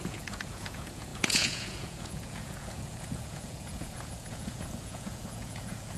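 Hoofbeats of a ridden horse at a fast gait on grass, a quick, even rhythm of low thuds. A sharp knock comes just after the start, and a short burst of hissing noise about a second in.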